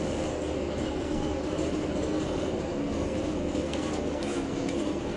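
Metal skimmer scraping and turning steaming plov rice in a cast-iron kazan, over a continuous rumbling noise.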